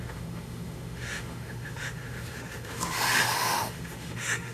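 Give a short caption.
A man breathing hard after swallowing a nasty drink.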